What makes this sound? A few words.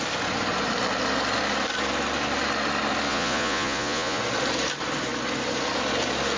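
brushcutter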